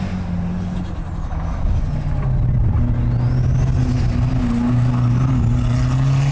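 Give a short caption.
Dodge Neon autocross car's engine running hard through a cone course, its note rising and falling as it accelerates and slows between turns.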